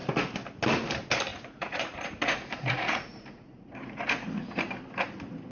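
Irregular plastic clicks and clacks as a baby's hands knock and fiddle with the toys on a baby walker's activity tray. They are loudest at the start and again about half a second in, and thin out for a moment past the middle.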